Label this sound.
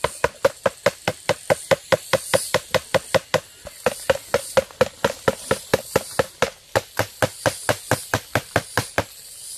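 knife chopping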